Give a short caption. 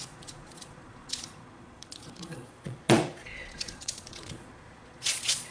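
Metal spoon scraping and clicking against the bowl and the paper-lined plate while scooping out and shaping a sticky salmon fishcake mixture, in a run of irregular sharp clicks and scrapes.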